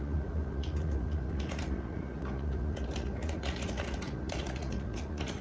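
Keychron K3 low-profile mechanical keyboard being typed on: faint, irregular key clicks, starting about half a second in.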